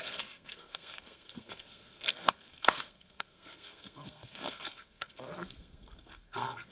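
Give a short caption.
Farmyard poultry calling, over scattered clicks and knocks.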